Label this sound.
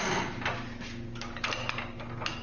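ratchet wrench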